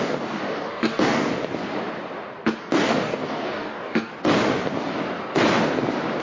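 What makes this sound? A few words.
fireworks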